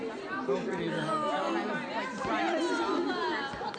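Several people talking at once: overlapping, lively chatter of a group.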